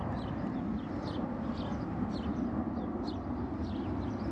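Steady, loud roar of the jet engines of a four-ship diamond formation of fighter jets flying past, with a run of short high chirps above it.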